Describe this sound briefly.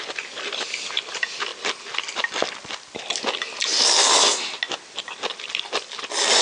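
People slurping thick Neoguri ramyeon noodles in noisy bursts.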